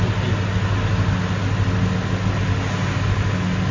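Steady low mechanical hum that holds even throughout, with no shuttle hits or voices standing out.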